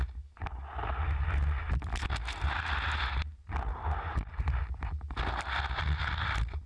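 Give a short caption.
Telemark skis and a lurk pole scraping and hissing through snow as the skier turns down a steep slope, in long bursts broken by short gaps, over a steady low rumble of wind on the microphone.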